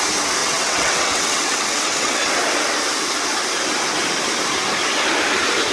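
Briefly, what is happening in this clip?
A 3½-inch gauge Heilan Lassie live-steam model locomotive running: a steady rushing hiss of steam and exhaust with faint recurring beats, along with the clatter of its wheels on the track.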